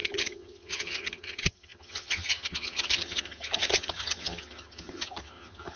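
Climbing hardware clicking and clinking as a carabiner is clipped around a tree trunk and rope runs through ascenders, with crinkling and rustling throughout. The loudest is one sharp click about one and a half seconds in. A steady hum runs under the first half.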